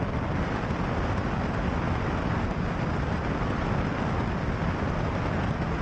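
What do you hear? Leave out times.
Steady, loud rushing of airflow and engine noise from a high-wing light aircraft in level flight, recorded by a camera mounted on the outside of the plane so the wind hits the microphone. The noise is heaviest in the low range and does not change.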